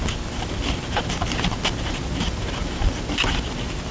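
Black Sharpie felt-tip marker drawn freehand over lines on card, making faint, irregular, scratchy strokes.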